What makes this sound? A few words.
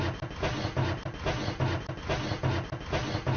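rhythmic pulse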